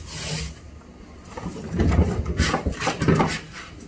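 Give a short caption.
Paintbrush stroking gray paint onto a wooden cabinet panel.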